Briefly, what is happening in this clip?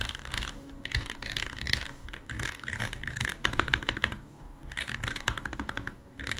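Fast continuous typing on a NovelKeys NK65 Entry Edition 65% mechanical keyboard: a rapid, irregular run of keystroke clicks.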